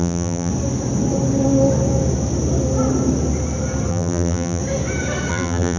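Insects droning steadily at a high pitch over a low outdoor rumble, with a distant pitched call about four and a half seconds in.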